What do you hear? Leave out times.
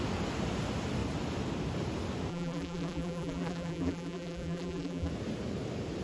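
Sea surf breaking and washing up the beach in a steady rush, with wind on the microphone.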